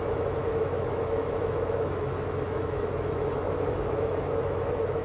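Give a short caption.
Steady dark drone with one held tone over a low hum, unchanging throughout: an ambient horror-film sound bed.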